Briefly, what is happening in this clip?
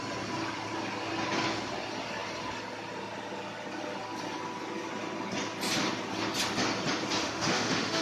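Automatic wire mesh welding machine running with a steady hum and noise.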